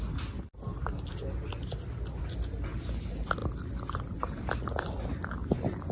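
A Cavalier King Charles Spaniel gnawing on a chew-stick treat close to the microphone: irregular crunches and clicks of teeth on the chew, broken off briefly about half a second in.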